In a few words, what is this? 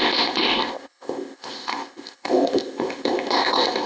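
dough patting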